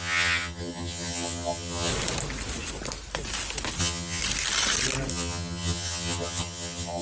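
Close crackling, rustling and tapping from an African elephant's trunk brushing and exploring right at the microphone, in a string of sharp clicks with a louder stretch of crackling about four seconds in.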